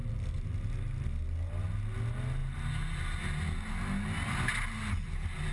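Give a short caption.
Car engine pulling hard from a standstill, its pitch climbing through the gears.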